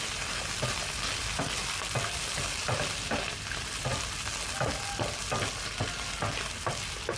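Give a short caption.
Eel pieces, chopped garlic and chili frying in hot oil in a nonstick pan: a steady sizzle broken by many sharp clicks and scrapes of a spatula stirring.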